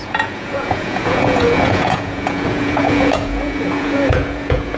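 Non-stick waffle plates being clipped into a Russell Hobbs Fiesta 3-in-1 cake maker: about five sharp clicks and knocks, the loudest about four seconds in. A steady low hum sounds under them from about two seconds in.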